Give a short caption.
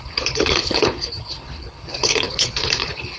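Rustling and clicking of hands rummaging through plastic bags and packets of Christmas baubles.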